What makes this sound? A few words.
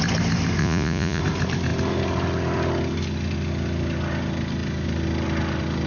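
ATV engine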